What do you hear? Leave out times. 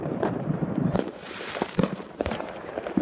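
Fireworks display.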